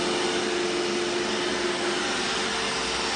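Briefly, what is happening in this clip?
iRobot Roomba e5 robot vacuum cleaning a wooden floor: a steady whir of its suction and brush motors, with a hum whose tones come and go as it moves. There are a few light knocks along the way.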